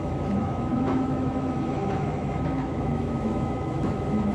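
Steady café room noise: a low, even rumble with a faint constant hum.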